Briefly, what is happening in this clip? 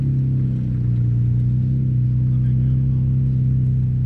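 Toyota Tacoma's engine working under load as the truck crawls up a sandy hill climb.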